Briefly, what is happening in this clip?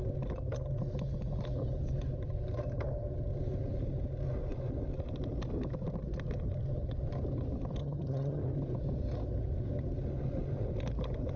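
Wind buffeting the microphone of a camera riding along on a moving bicycle: a loud, steady rumble with scattered clicks and rattles.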